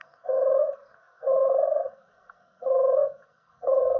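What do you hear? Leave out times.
Collared doves (deruk jawa and puter geni) cooing in a bird-lure recording.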